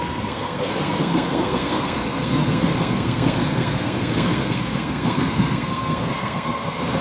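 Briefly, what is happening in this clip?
Electric commuter train heard from inside the carriage: the wheels rumble and clickety-clack over the rails, under a thin motor whine that slowly rises in pitch.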